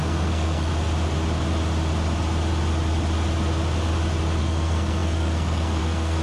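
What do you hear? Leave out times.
Single-engine light aircraft's piston engine and propeller droning steadily in level cruise, with a constant low hum and no change in pitch.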